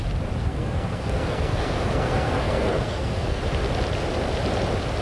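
Wind buffeting the microphone over a low, steady rumble. A rushing hiss swells briefly around the middle.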